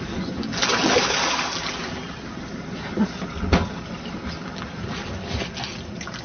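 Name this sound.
fish splashing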